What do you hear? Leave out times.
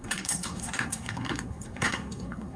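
Standard poodle's mouth sounds after being fed.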